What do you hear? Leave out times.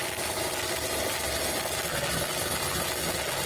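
Stick (arc) welding on a steel truck wheel rim.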